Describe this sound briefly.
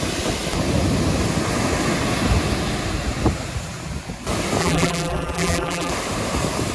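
Ocean surf breaking and washing up the beach, with strong wind buffeting the microphone.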